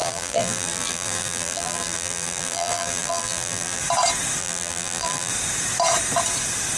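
Grated carrot being tipped from a bowl into an oiled nonstick frying pan and spread by hand: scattered light taps and clinks of the bowl and hand against the pan, over a faint steady hiss.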